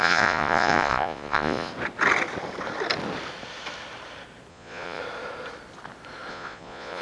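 Close handling and rustling noise with a few sharp knocks as ice-fishing gear is picked up. This is followed by quieter footsteps on a thin layer of snow over lake ice, from someone walking while carrying a hand ice auger.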